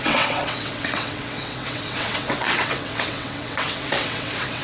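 A few light, separate knocks of metal cake tins being handled and set against each other on a wooden table while batter is poured from one tin into the other, over a steady low hum.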